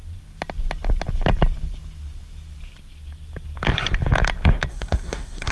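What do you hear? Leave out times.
Skis sliding and scraping over hard, bumpy spring snow during a downhill run, with sharp clicks and crackles and a low wind rumble on the microphone.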